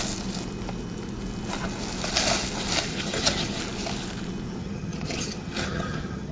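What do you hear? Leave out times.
Plastic bubble-wrap packaging crinkling and crackling in the hands, with some cardboard box rubbing, as a small clock is slid out of its box and unwrapped.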